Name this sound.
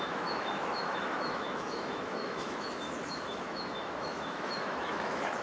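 bird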